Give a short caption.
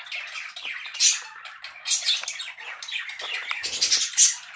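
Small pet parrots bickering: rapid flurries of short, harsh chirps and squawks, coming in repeated bursts.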